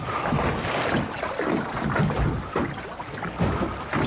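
Wind buffeting the microphone over the sea's wash, with irregular slaps and knocks of water against the hull of a boat riding at anchor, and a short gust of hiss about a second in.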